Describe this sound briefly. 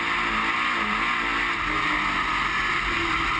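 Dirt-track race car's V8 engine heard from inside the cockpit at race pace, loud throughout, its pitch rising and falling again and again as the throttle is opened down the straights and lifted for the turns, over a constant rush of wind and chassis noise.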